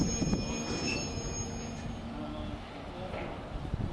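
Open freight wagons rolling slowly past on the rails, their wheels rumbling and knocking, with a steady high wheel squeal that stops about two seconds in.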